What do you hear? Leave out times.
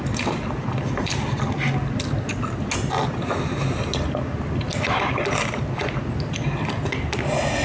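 Close-miked eating of noodles: wet chewing and slurping, with many small clicks and taps of a metal fork against a paper takeaway box.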